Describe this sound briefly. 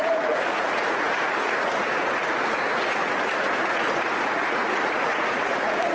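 Audience applauding steadily.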